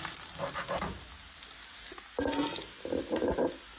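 Wooden spatula stirring and scraping browned crumbled sausage in a cast-iron skillet, with a light sizzle. About two and a half seconds in comes a sharp knock, then a short run of knocks and scrapes as the cooked sausage is scraped into a bowl.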